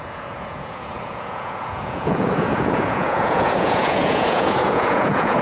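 A vehicle approaching on the highway: its tyre and road noise comes in about one and a half seconds in and grows steadily louder.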